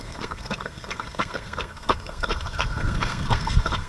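A dog and a cat lapping milk from a shared saucer: a run of quick, irregular wet tongue clicks, several a second.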